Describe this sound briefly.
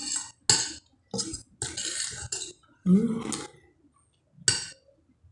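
Metal spoon clinking and scraping against a glass bowl while scooping up food.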